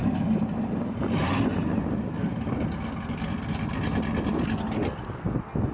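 1986 Camaro IROC-Z's built 383 small-block V8 with a Holley four-barrel carburetor, running loud at idle through headers with the exhaust cut off right behind them, so it is essentially open-header. It blips briefly on the throttle about one and a half seconds in, then settles back to idle.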